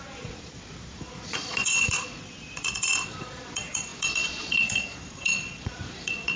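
Metal teaspoon clinking against a ceramic tea cup: a series of irregular light ringing clinks, the loudest about one and a half seconds in, growing fainter near the end.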